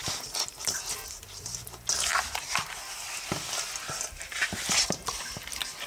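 Hands rubbing and massaging a butter-coated, seasoned raw whole chicken in a metal bowl: irregular wet squelches and slaps, with a few louder smacks around two and a half and five seconds in.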